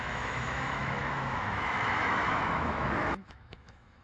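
A steady, loud rushing noise of a running vehicle that cuts off abruptly about three and a half seconds in. It leaves near quiet with a few faint clicks.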